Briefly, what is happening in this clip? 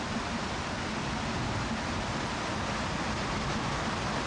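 Small rocky creek rushing over rocks, a steady rush of water that grows gradually louder.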